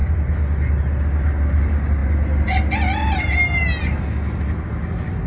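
A rooster crows once, about two and a half seconds in: a single call of about a second that falls in pitch at its end, over a steady low rumble.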